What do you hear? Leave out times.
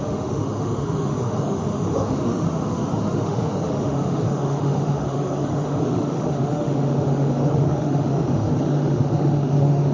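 Heavy diesel engine of earthmoving machinery running steadily at a constant speed.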